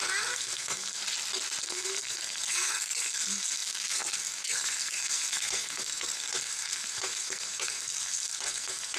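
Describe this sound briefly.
Sliced onions sizzling as they fry in oil in a steel kadai, with the spatula scraping and clicking against the pan as they are stirred.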